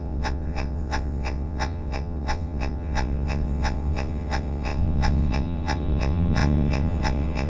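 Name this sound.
turn signal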